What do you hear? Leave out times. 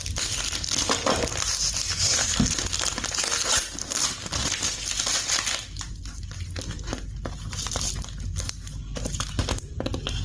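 Cardboard packaging being torn and cut open by hand and with a snap-off utility knife: continuous crinkling, scraping and tearing of paper and cardboard, broken by several short pauses.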